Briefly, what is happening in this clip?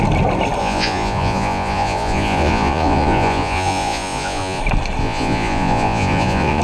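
Scuba regulator breathing underwater, heard through a camera housing.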